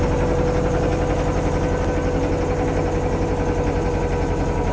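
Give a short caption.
Inboard engine of a wooden river passenger boat running steadily under way: a loud, even low rumble with a steady hum on top whose pitch drifts only slightly.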